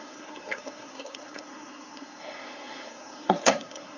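Dal poured from a small bowl onto rice on a steel plate and mixed in with the fingers: faint wet dripping and squishing, with two sharp clacks about three and a half seconds in.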